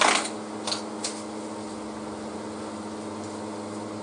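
Steady low hum, with a brief rustle of hands handling things over the workbench about a quarter second in and a couple of faint clicks around a second in.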